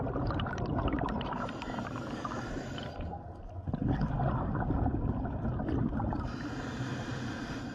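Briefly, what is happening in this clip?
Scuba diver breathing through a regulator underwater.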